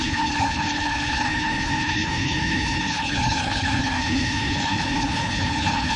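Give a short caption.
Brushless motors and ducted propellers of a GEPRC CineLog35 cinewhoop FPV drone whining steadily in flight, heard from the GoPro on board, over a low rumble of prop wash.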